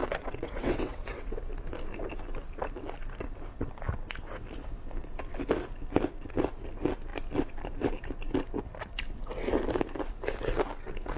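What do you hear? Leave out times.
Close-miked eating of pan-fried pork buns (shengjian bao): crunchy bites into the crisp fried bottoms and wet, crackly chewing, with several louder bursts of biting spread through.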